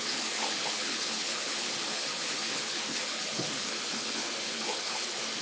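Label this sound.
mug stirring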